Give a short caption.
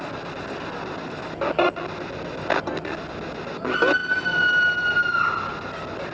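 SB7 spirit box sweeping through radio stations: a steady hiss of static broken by short clicks and bursts as it jumps between stations.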